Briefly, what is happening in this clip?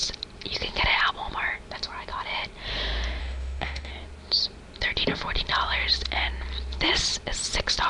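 A woman whispering, talking on in soft breathy speech without voice.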